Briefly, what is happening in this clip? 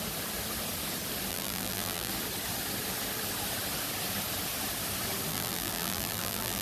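Waterfall splashing down a rock face into a pond.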